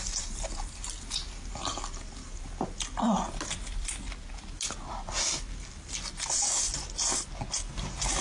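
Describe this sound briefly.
A person biting into and chewing crunchy food, with irregular crisp crunches and mouth sounds.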